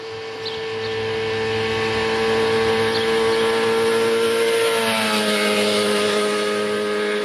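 Motorcycle engine approaching at speed, growing louder, then passing by: its pitch drops suddenly about four and a half seconds in and stays lower as the bike speeds away. This is the Doppler effect.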